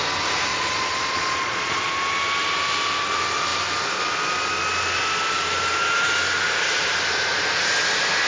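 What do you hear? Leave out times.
Handley Page Victor K2's four Rolls-Royce Conway jet engines running up while the bomber stands still.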